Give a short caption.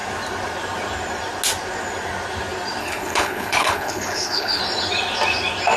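About five sharp, brief clicks scattered over a steady hiss, the last the loudest.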